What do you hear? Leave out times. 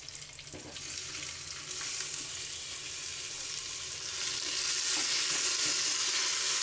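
Cashews, almonds and raisins frying in ghee in an aluminium pressure cooker, stirred with a spatula.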